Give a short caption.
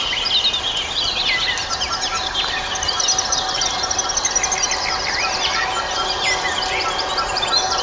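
Small birds chirping and twittering: many short, overlapping calls with some quick trills, over a faint steady hiss.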